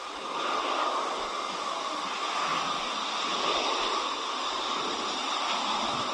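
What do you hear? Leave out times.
Jet engines of an Airbus A320-family airliner low over the runway on its landing approach.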